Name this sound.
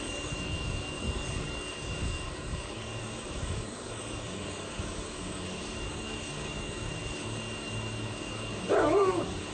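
dog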